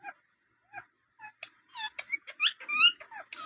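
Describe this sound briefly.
Rose-ringed parakeet calling: a few short soft chirps.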